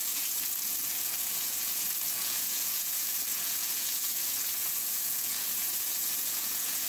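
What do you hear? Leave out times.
Shrimp, sliced onion and garlic sizzling steadily in hot oil in a pan, with a spatula stirring them through.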